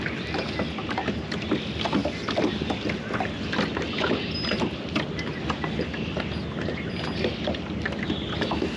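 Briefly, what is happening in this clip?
Small wind-driven waves lapping and slapping against the boat's hull, a steady wash with many irregular light knocks and splashes.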